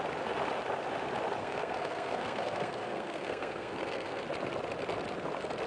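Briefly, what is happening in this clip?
Wind rushing over the microphone, with tyre noise on asphalt, as a mountain bike runs fast downhill. It is a loud, steady rushing that eases a little now and then.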